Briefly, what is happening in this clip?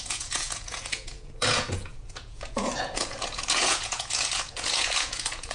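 Plastic cello-pack wrapper crinkling and rustling as a pack of trading cards is handled and pulled open.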